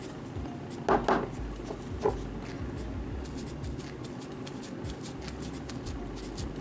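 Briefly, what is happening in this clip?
Soft patting and rubbing of a powder puff on a latex bald cap, a run of small faint clicks.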